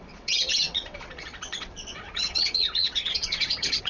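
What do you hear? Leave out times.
A flock of caged lovebirds chattering: rapid, shrill, high-pitched chirps and squawks, with a few short pauses.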